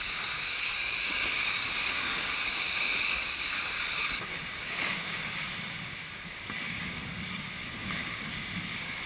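Steady rush of wind and water from a Tornado racing catamaran sailing fast, with spray over the hulls. About halfway through, the higher hiss drops away and the rush becomes thinner and lower.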